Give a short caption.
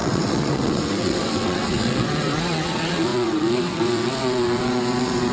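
Several small two-stroke moped engines racing at high revs, overlapping one another. Their pitches rise and fall again and again as they accelerate and back off, without a pause.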